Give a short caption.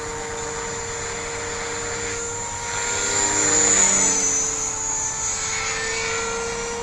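Align T-Rex 500 ESP electric RC helicopter in fast forward flight.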